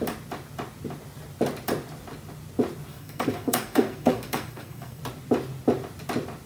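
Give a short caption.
Dry-erase marker writing on a whiteboard: a string of short, irregular taps and strokes as figures are written. A faint steady low hum runs underneath.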